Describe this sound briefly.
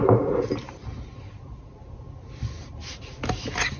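Desk handling sounds.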